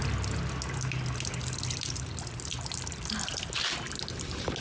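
Water running from a tap onto a wet stone floor, splashing and dripping in many small scattered drops, with one louder click about four seconds in.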